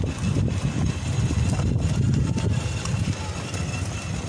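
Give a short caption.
Children's battery-powered ride-on toy car rolling over concrete paving.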